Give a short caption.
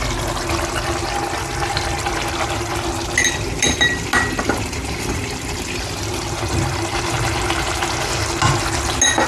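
A pot of chicken and potatoes simmering in sauce, a steady low sizzle and bubbling.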